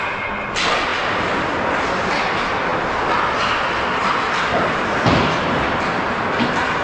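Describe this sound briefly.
Ice hockey play on an indoor rink: skates scraping the ice and sticks and puck knocking, with thuds against the boards.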